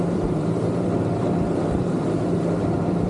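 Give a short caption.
Twin Yamaha 250 outboard motors running steadily with the boat underway: a constant engine drone at an unchanging pitch over a dense rushing noise.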